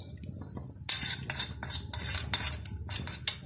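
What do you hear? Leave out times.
A run of about a dozen light, quick clinks as a plate of seasoning is tapped against the rim of a metal cooking pot to knock the salt, pepper and sugar into the soup.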